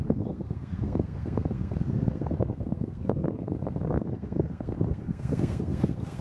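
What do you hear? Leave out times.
Wind buffeting the microphone: a dense, low rumble with irregular crackling gusts.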